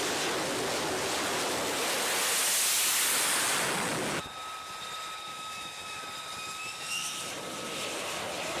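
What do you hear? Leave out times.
F-35C Lightning II jet engine running on a carrier flight deck: a rushing roar with a steady whine of several high held tones through most of the stretch.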